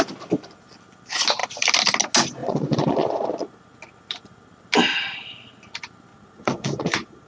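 Clicks, taps and rustling from hands handling a mouse cable and plugging it into a laptop, coming in irregular bursts with pauses, and a short scraping rattle about five seconds in.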